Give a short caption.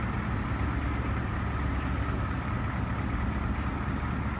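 Diesel engine of a Ford C-series E-One fire truck running steadily at low speed.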